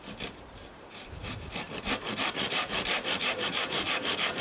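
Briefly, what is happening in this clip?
Handsaw cutting across a thin strip of light softwood pallet wood in quick, rhythmic back-and-forth strokes, making the shallow cuts for a notch.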